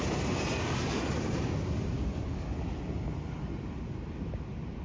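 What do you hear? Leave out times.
Airbus A340 four-engine airliner taking off, its jet engines at takeoff power.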